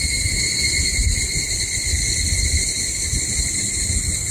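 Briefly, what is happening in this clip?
A dense chorus of cicadas singing steadily, with low rumbling on the microphone underneath.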